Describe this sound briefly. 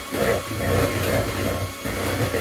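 Electric hand mixer running, its beaters churning brown sugar cake batter in a bowl, with a steady motor whine under an uneven churning noise.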